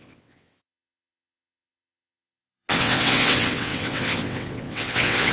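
Painter's plastic sheeting crinkling and rustling as hands gather its corners up and in. The sound drops out to total silence for about two seconds near the start, then the crinkling comes back and goes on.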